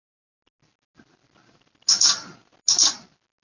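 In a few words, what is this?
computer clicks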